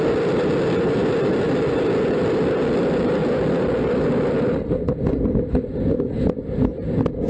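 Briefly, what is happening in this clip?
A rocket's engines firing at liftoff, a steady loud rushing noise.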